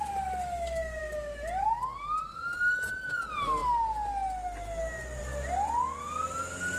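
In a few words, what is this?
siren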